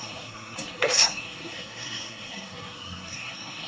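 Rollback tow truck's engine running as its hydraulic bed is lowered with a car on it: a steady drone with a thin high whine, and a short loud rush of noise about a second in.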